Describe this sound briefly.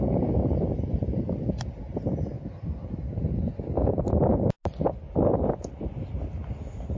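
Wind buffeting the microphone, a gusty low rumble that rises and falls.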